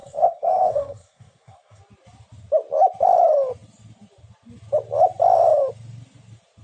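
Spotted dove (tekukur) cooing in three phrases about two and a half seconds apart. Each phrase is a few quick short coos ending in a longer, falling coo.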